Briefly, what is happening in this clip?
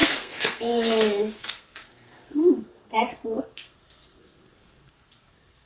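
Shiny plastic blind-bag wrapper being crinkled and torn open by hand.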